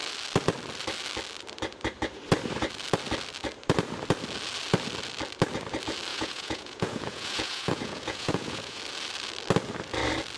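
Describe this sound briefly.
A 30 mm, 100-shot F4 fireworks cake firing shot after shot in quick, irregular succession.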